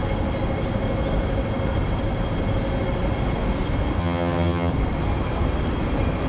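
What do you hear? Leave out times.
Steady, rumbling urban street noise with a strong deep rumble and a few faint steady tones above it.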